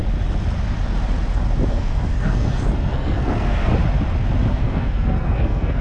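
Van engine running and road noise, heard on board the moving vehicle as a steady low rumble.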